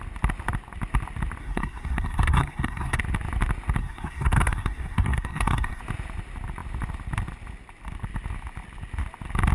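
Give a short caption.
Mountain bike rolling fast over a rough dirt singletrack: wind buffeting the camera microphone with a low rumble, and a constant irregular rattle and clatter as the tyres and frame take the bumps.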